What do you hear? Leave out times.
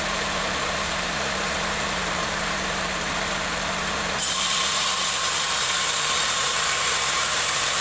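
Sawmill machinery running steadily, a continuous engine-like drone with a low hum. The tone shifts abruptly a few times.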